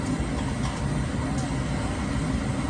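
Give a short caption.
Engine of the truck-mounted crane running steadily while it lifts a load of drywall, with a few faint clicks and knocks.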